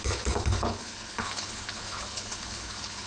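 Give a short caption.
A spoon mashing and stirring avocado in a small stainless steel bowl.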